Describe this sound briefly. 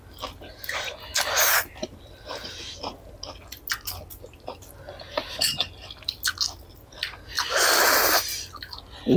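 Close-up eating sounds: people chewing spicy noodles and crunching iceberg lettuce leaves, in many short irregular bursts.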